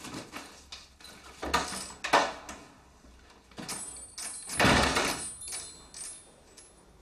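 A door being opened and shut, with a few scattered knocks and a louder thump about five seconds in.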